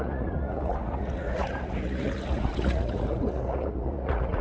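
Lazy-river water sloshing and splashing close to the microphone, with wind buffeting it and faint voices in the background.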